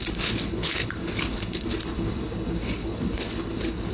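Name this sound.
slime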